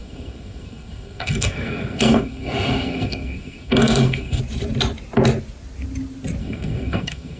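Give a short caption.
Lock pick and tension wrench working a five-pin lock cylinder: scattered faint metallic clicks and ticks.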